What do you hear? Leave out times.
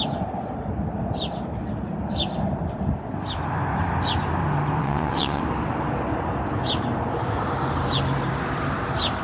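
Distant jet airliner noise, a broad rushing hum that slowly swells and fades as the aircraft moves.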